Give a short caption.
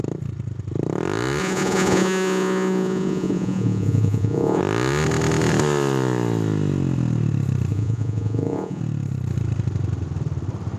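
Yamaha LC135's single-cylinder four-stroke engine running through an open Akrapovic slip-on exhaust. It idles with a rapid, even beat and is blipped a few times.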